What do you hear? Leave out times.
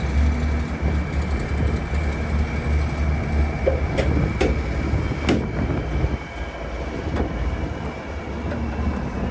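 Heavy diesel engine running with a deep steady rumble, a faint steady high-pitched whine above it, and scattered rattles and knocks.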